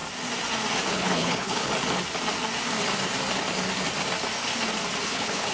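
Philips countertop blender running steadily at speed, churning milk, ice cubes and ice cream in its jug.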